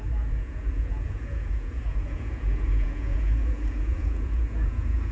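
Steady low background rumble with no distinct events.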